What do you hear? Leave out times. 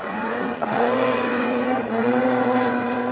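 2015 Ski-Doo Summit T3 174 snowmobile engine running hard as the sled climbs a steep powder hill.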